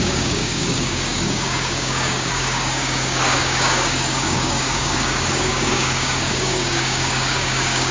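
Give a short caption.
Steady rush of car wash water spray over a low, steady machine hum.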